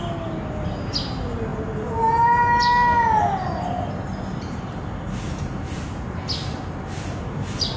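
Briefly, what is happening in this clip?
Two domestic cats yowling at each other in an aggressive standoff: a series of long, wavering, drawn-out cries that rise and fall in pitch.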